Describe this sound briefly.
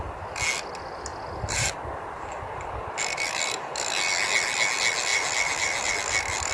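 Fly reel drag ratcheting as a hooked steelhead pulls line off the reel.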